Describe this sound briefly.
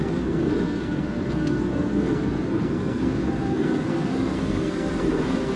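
A suspended roller coaster train running on its steel track as it leaves the station and climbs the lift hill, heard from on board as a steady, continuous rolling noise.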